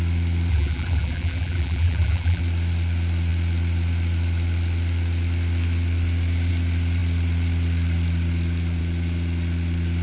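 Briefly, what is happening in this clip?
Turboprop airliner's propeller and engine heard inside the cabin beside the propeller.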